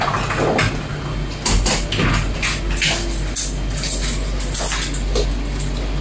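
Scattered light clicks and knocks of small objects being handled on a workbench, over a low steady electrical hum.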